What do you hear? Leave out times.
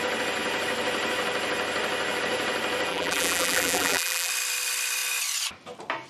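Metal lathe running under power while taking a light turning cut about half a millimetre deep: a loud steady whine with a hiss from the tool in the cut.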